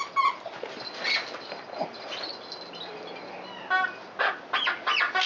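Dogs' squeaky toys squeaking as they are chewed and tugged: scattered short, high squeals, coming thicker in a quick run over the last two seconds or so.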